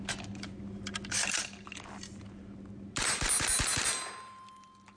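Sharp metallic clicks from handling a Diamondback DB9R 9mm carbine, then about three seconds in a loud burst of several rapid sharp gunshot cracks lasting about a second, which fades away.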